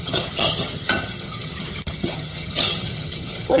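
Metal spoon stirring a thick rambutan pickle masala frying in oil in a pan, with a soft sizzle and occasional clicks of the spoon against the pan.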